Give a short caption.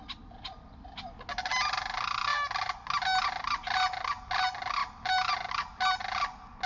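A pair of sandhill cranes giving a unison call. A few separate calls come first.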